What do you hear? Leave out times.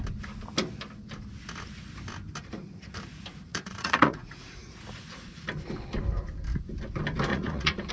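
Irregular metallic clicks and knocks as a bolt and bracket hardware on a truck's intercooler mount are handled and worked loose by hand.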